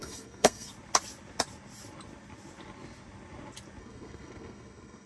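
Three sharp clicks or knocks about half a second apart, the first the loudest, over a steady low hiss.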